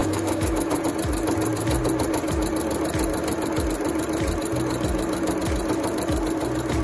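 Janome electric sewing machine running steadily, stitching through layered quilt fabric: a steady hum with a rapid, even needle clatter.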